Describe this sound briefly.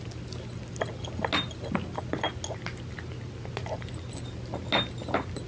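Cats crunching dry cat treats, with irregular sharp crunches and clinks as treats and teeth knock against ceramic saucers. Some clinks ring briefly.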